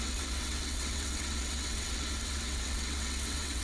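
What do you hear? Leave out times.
Steady, unchanging hiss with a low rumble underneath.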